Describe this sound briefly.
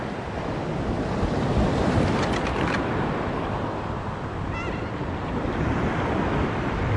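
Ocean surf washing and sloshing around a wading angler, close to a camera held just above the water, with wind buffeting the microphone.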